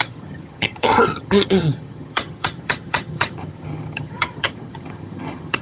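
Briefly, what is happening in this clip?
Light, rapid metallic taps with a small tool while a part of a Mercedes-Benz blower motor is tapped into place.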